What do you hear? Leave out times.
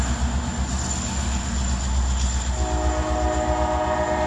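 Low rumble of a receding diesel freight train.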